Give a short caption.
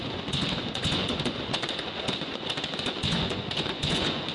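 Night mascletà: a dense, unbroken barrage of firecracker bangs and crackle, with aerial fireworks going off among them.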